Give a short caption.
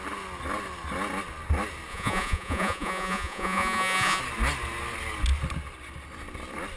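KTM 85cc two-stroke dirt bike engine revving up and down again and again as it is ridden over a rough trail, with the pitch rising and falling through throttle changes and shifts. Low thumps come from bumps along the way.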